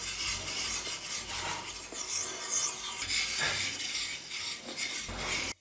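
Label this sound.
angle grinder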